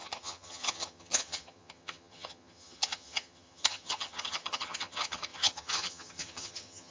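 A Konapun powder sachet crinkling and crackling in the fingers as it is opened and shaken out over a small bowl, a quick run of sharp ticks and rustles that stops about six and a half seconds in.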